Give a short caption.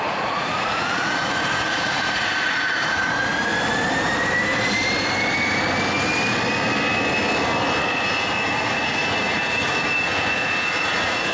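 Airbus A320-family airliner's twin jet engines spooling up to takeoff thrust.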